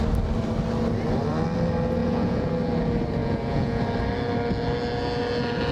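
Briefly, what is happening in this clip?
Several racing outboard motors on small racing boats running at speed across the water, their engine notes overlapping at different pitches.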